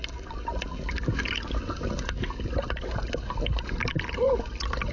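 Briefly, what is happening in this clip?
Underwater sound through a camera housing: gurgling bubbles over a low rumble, with many sharp clicks and knocks as a speared eel is handled on the spear shaft.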